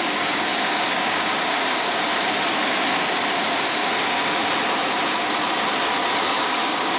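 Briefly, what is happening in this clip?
Helicopter in flight heard from inside the cabin: a steady mix of engine and rotor noise with a thin, steady high whine over it.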